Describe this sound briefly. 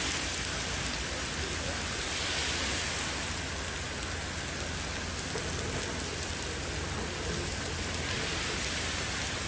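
Heavy rain falling on a wet street, with a steady low rumble underneath.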